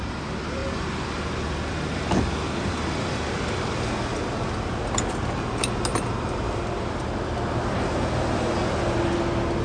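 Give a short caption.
Toyota Hiace van's engine idling steadily, with a few light clicks now and then.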